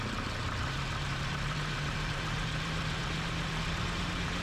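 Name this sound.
diesel engine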